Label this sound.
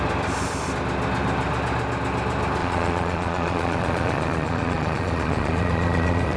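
diesel locomotive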